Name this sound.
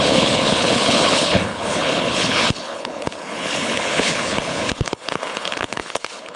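firework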